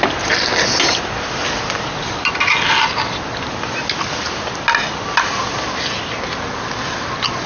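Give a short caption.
Eating utensils clicking and scraping against dishes at irregular intervals.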